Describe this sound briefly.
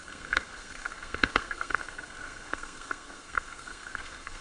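Electric mountain bike rolling over a loose gravel track: tyres crunching on the stones, with a steady whine and frequent sharp knocks and rattles as the bike jolts over the surface.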